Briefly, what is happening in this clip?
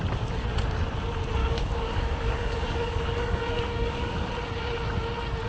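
Low rumble of wind buffeting the microphone and city traffic while riding a bicycle, with a steady faint hum.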